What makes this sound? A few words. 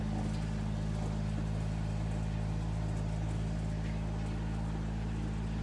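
utility vehicle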